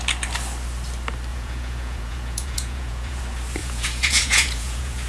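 A few faint, scattered clicks of a computer keyboard and mouse as the last keys are typed and a mouse button is pressed, with a small cluster of clicks about four seconds in, over a low steady hum.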